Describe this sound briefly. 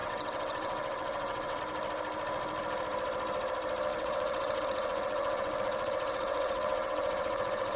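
Sewing machine running continuously at speed while stitching free-motion quilting, with a steady motor tone.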